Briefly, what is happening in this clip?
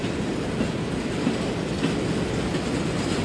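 Empty coal hopper cars of a CSX freight rolling past.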